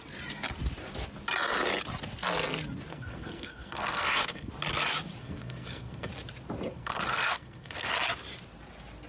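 Steel trowel scraping wet mortar, cutting off the excess squeezed from the bed joint as a brick is laid. About six short scrapes with gaps between them.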